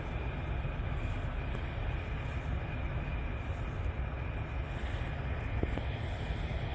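BharatBenz multi-axle tipper truck's diesel engine running at low revs with a steady low rumble as the truck creeps forward. A faint steady high whine sits above it.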